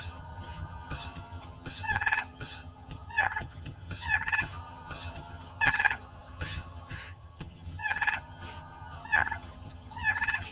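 Domestic turkey toms gobbling, about eight rapid rippling gobbles every second or two. A brief loud rasping burst comes right at the start, and a low rumble runs underneath in stretches.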